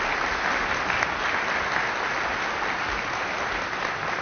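A large audience applauding steadily, welcoming a speaker.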